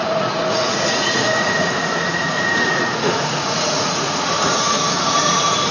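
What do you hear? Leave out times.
Toyohashi Railroad streetcar rounding a tight curve in the street track, its wheels squealing in thin drawn-out tones over the hiss of steel wheels on rail.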